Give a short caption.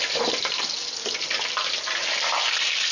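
Puri deep-frying in hot oil in a karahi, sizzling loudly and steadily, with a few sharp clicks and knocks of a metal wire skimmer and tongs against the pan.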